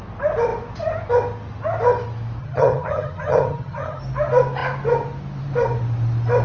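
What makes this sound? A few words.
dog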